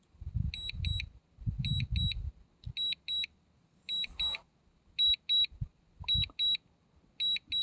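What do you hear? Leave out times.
DJI Mini 2 remote controller sounding its return-to-home alert.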